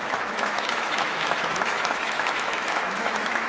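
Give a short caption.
Audience applause: a dense, steady clapping that continues without a break.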